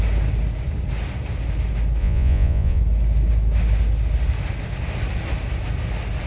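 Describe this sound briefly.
Heavy downpour in a hailstorm: a loud, dense, steady hiss of rain and hail beating down over a strong low rumble, starting abruptly.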